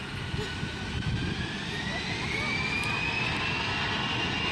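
Airliner engines spooling up for take-off: a whine rises steadily in pitch for about four seconds and then holds, over a low rumble that grows louder.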